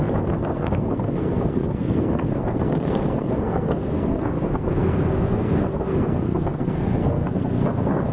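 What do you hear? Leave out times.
Motor scooter riding steadily through traffic, its engine running under a constant low rumble of wind buffeting the microphone.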